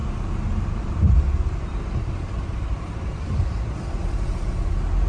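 Low, steady rumble of a car moving slowly at walking pace, heard from inside the cabin, with a single thump a little under one and a half seconds in.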